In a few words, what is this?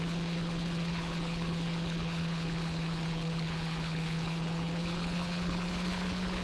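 motorcycle engine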